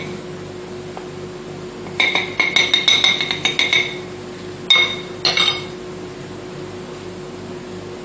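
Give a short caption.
Metal spoon clinking against a plate and a stainless steel mixing bowl as the last of the sifted flour and cocoa powder is tapped off into the bowl.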